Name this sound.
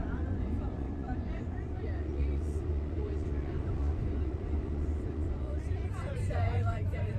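bus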